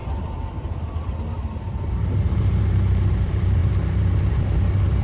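A moving bus heard from inside its cabin: a steady low engine and road rumble that grows louder about two seconds in.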